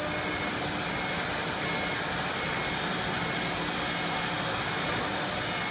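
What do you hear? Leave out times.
Four-spindle wood CNC router running, one spindle cutting a board: a steady whine and hiss of spindle and cutter.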